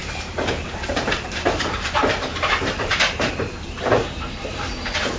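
Footsteps of a person and a dog on wooden deck boards: a string of irregular knocks and scuffs, a few each second.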